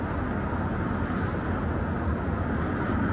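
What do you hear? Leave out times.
City traffic ambience.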